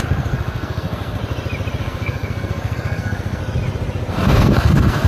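Motorcycle engine running steadily with a low, rapidly pulsing rumble. About four seconds in, a louder rushing noise comes in over it.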